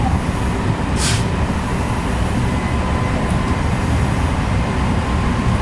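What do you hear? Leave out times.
Meitetsu electric train running along the line, heard from behind the driver's cab.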